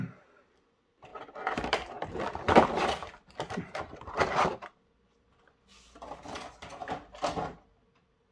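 Rigid clear plastic packaging tray from a model locomotive box crackling and rustling as it is handled, in three spells with short pauses between.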